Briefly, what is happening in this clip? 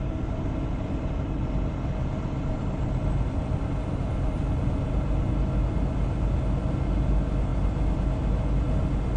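Inside the cab of a 2016 International LoneStar semi-truck: its diesel engine running steadily under load as the truck starts up a grade, with road and tyre rumble.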